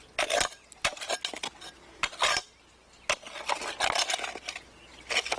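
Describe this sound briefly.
Small hand digging tool scraping and striking gravel and stones in wet soil: irregular clinks and scrapes in quick spurts.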